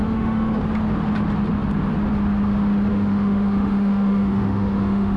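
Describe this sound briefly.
Motorcycle engine running at a steady cruising speed with wind and road rush.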